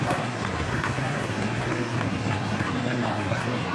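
Steady outdoor background noise with faint, indistinct voices in the distance.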